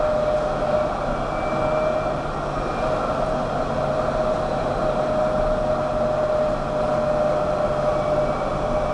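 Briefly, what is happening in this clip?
Inside an Alstom Citadis tram running along its line: a steady rolling rumble with a clear electric motor whine. The whine holds level.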